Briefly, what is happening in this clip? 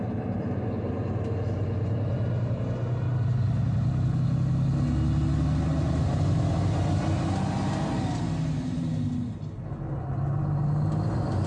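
Mack R-model truck's diesel engine heard from inside the cab, pulling hard and climbing in pitch with a rising whine.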